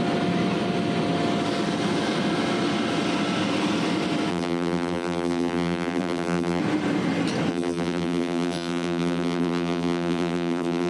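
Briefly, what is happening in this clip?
Diesel engines of hydraulic excavators running steadily and loudly, with no breaker hammering.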